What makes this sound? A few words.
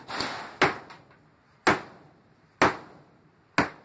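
hammer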